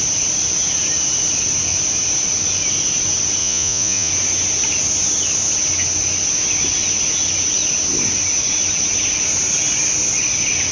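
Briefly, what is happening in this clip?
Steady high-pitched insect trill.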